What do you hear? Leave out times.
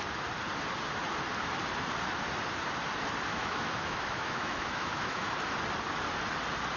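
Steady rain shower falling, an even, unbroken hiss of drops.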